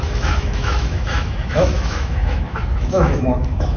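German Shepherd giving a few short whines, two of them about two and three seconds in, over a steady low hum.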